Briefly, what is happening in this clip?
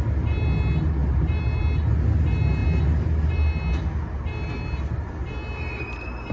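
Shizuoka Railway A3000-series electric train braking to a stop: the low rumble of the wheels and running gear holds steady.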